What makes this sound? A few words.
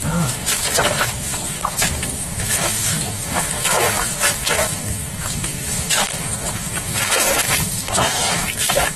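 water splashing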